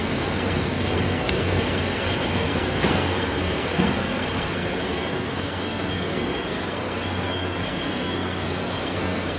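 Diesel railcar idling at a station platform: a steady low hum, with a faint high whine through the middle.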